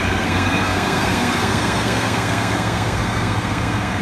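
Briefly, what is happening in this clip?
Diesel multiple unit trains.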